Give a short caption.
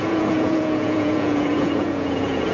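BMW E60 M5's V10 engine heard from inside the cabin at highway speed.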